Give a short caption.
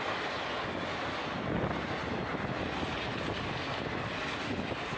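ICF passenger coaches of an express train passing at speed close by, their wheels knocking steadily on the rails.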